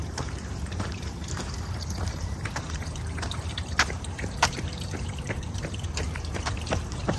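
Small water trickling and dripping: irregular little drips and plinks, the sharpest two about halfway through, over a low steady rumble.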